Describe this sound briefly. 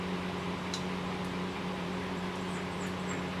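Steady hum of a running machine, with several held low tones over an even hiss, like ventilation or air conditioning.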